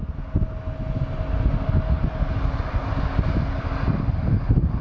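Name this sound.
jet engine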